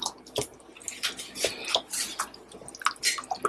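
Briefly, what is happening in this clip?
Gloved hands squishing and turning chicken pieces in a glass bowl of thick buttermilk marinade: faint, irregular wet squelches and small splashes.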